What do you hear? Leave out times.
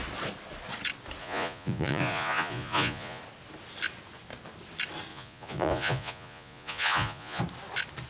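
Rustling and knocking of papers and school things being handled on a wooden desk, with scattered small clicks.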